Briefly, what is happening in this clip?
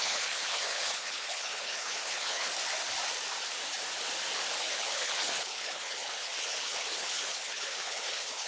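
Small waterfall splashing over a rock ledge into a creek pool.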